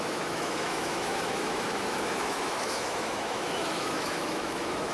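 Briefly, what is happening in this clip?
Go-kart engine running at speed on track, its pitch wavering as it speeds up and slows down.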